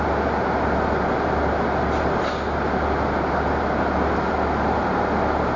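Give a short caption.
A long freight train of container wagons rolling past.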